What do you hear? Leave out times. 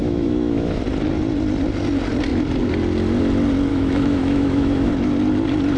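Trail motorcycle engine running under load up a steep rocky climb, its note wavering with the throttle.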